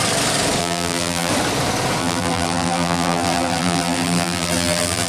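An engine running steadily under a loud, even rushing noise.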